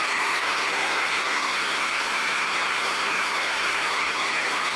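Large theatre audience applauding steadily, the dense even clatter of many hands.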